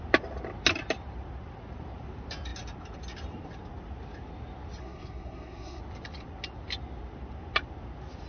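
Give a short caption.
Clear plastic bag crinkling in two bursts as it is handled and opened, with a few sharp knocks of objects such as scissors and chopsticks set down on a wooden tabletop, over a low steady hum.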